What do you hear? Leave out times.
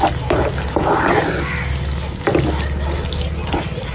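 Wooden spatula stirring and scraping thick, cheesy broccoli datshi in a non-stick pan: a few sharp knocks and scrapes in two clusters, over a faint steady hiss from the cooking.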